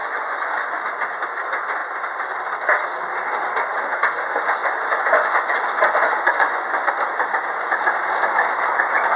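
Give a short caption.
G-scale model trains running on track: a steady whirr of motors and wheels with many quick clicks of wheels over rail joints.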